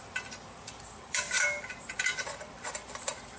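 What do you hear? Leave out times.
Stainless sheet-metal coupling guards being fitted onto a Grundfos CR pump and screwed in place: irregular metallic clicks, taps and light scrapes.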